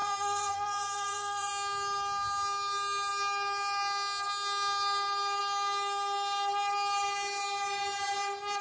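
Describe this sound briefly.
Vande Bharat Express electric trainset sounding its horn: a couple of short blasts.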